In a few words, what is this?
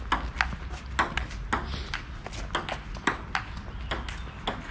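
table tennis ball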